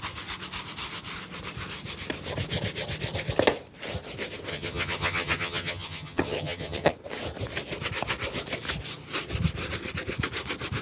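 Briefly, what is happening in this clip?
A shoe being rubbed with rapid back-and-forth strokes, as in shoe-shine brushing or buffing, in long fast runs.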